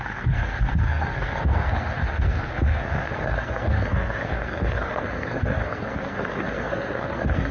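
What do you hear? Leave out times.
Irregular muffled low thumps and knocks over a steady hiss, heard through a waterproof camera case submerged in liquid.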